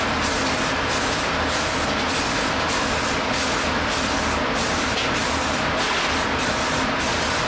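Steady hissing background noise with a low hum, broken by two short hisses of an aerosol spray-paint can, a brief one about five seconds in and a slightly longer one about a second later.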